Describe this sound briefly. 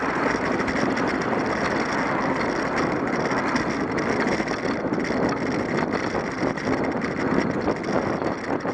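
Steady rumble and wind noise of a bicycle riding along a paved path, picked up by a camera mounted on the bike, with car traffic running alongside.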